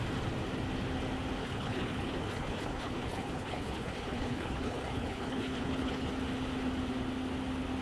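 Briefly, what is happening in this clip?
Claas Lexion combine harvester running steadily at working revs with a constant hum.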